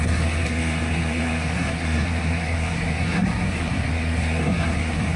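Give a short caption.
Hyundai 215 crawler excavator's diesel engine running steadily under load while its bucket pushes through brush, with branches snapping and cracking now and then.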